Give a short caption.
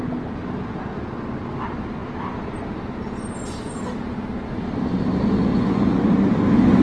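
Fire engine siren wailing: each cycle rises quickly.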